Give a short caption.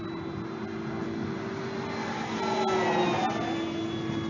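Electric brushless motor and propeller of a 1700 mm FMS Corsair RC warbird in flight: a steady propeller hum with a thin high motor whine.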